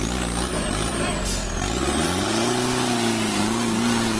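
Toyota off-road pickup's engine revving hard under load, its pitch rising about two seconds in and then held high with small wavers as the truck climbs a muddy slope.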